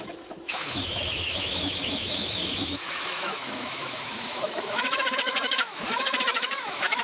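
Handheld electric power tool running against wood, its motor pitch dipping and recovering as it is worked, with a steady high whine from the tool or workshop machinery between passes.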